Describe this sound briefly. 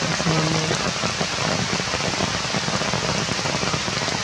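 Steady rain falling on forest leaves, an even hiss.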